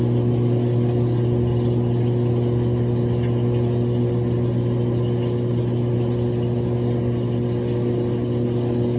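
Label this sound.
washing machine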